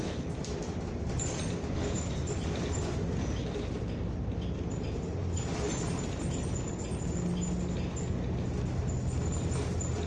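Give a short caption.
Cabin noise of a New Flyer XN40 natural-gas city bus under way: a steady engine and road drone.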